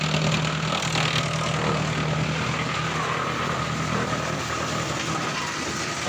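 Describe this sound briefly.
Drum wood chipper and its chip conveyor running steadily: a low machine hum under a constant rushing noise, with occasional faint knocks as wood goes through.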